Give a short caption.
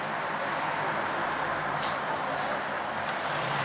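Busy city street ambience.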